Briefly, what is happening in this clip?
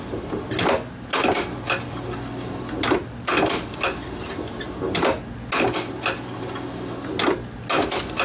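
Akai GX-77 reel-to-reel deck's transport being operated.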